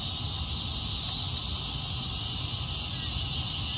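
Steady outdoor ambience: a constant high-pitched insect chorus, with a low rumble beneath.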